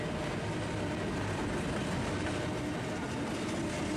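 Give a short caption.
Intermodal freight train cars, double-stack container and well cars, rolling steadily through a grade crossing at a constant level.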